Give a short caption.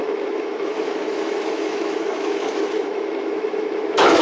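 F&G spiral coil binding machine running with a steady motor hum, broken by four loud knocks and clatters spread through, with a few lighter ticks between.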